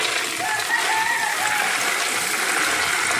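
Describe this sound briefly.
Raw peanuts frying in hot cooking oil in a pan: a steady, loud sizzle of oil bubbling around the nuts.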